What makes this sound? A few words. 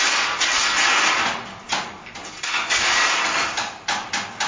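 steel bars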